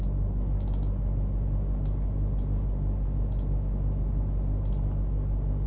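Scattered sharp clicks at a computer, some in quick pairs or a quick run of three, over a steady low electrical hum.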